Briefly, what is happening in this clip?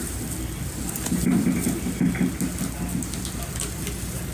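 Slime being lifted from a plastic tub and kneaded and squished by hand on a table.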